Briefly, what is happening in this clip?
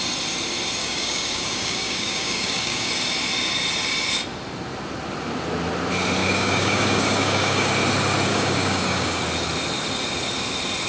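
Muratec Murata MW400 CNC lathe cutting a large metal disc: the spindle and tool give a steady high-pitched whine made of several tones over the noise of the cut.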